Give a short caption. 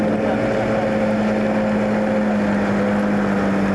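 Truck engine running with a steady hum that sinks slowly in pitch, over a continuous rushing noise.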